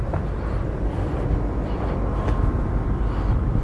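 Outdoor street ambience: a steady low rumble with a faint thin tone about halfway through.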